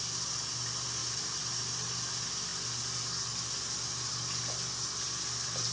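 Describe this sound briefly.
Bathroom sink tap running steadily into the basin, a constant hiss of water over a low steady hum.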